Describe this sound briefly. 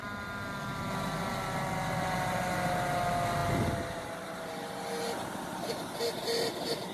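Fire engine running as it rolls slowly closer.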